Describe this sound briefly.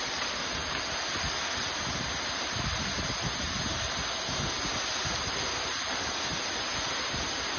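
Aber Falls pouring down its rock face into the plunge pool: a steady rush of falling water, with uneven low gusts of wind buffeting the microphone.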